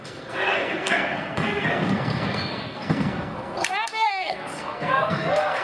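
Basketball bouncing on a hardwood gym floor during play, with voices and shouts from the crowd and bench echoing in the large hall.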